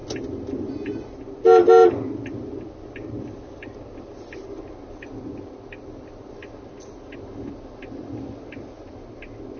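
Two short, loud horn blasts about a second in, over a steady low rumble, with faint regular clicks about twice a second throughout.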